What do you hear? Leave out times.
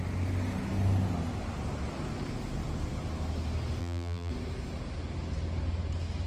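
Road traffic on a city street.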